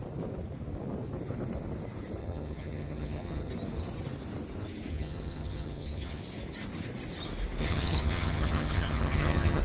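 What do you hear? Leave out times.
Road traffic: a heavy covered cargo truck drives past.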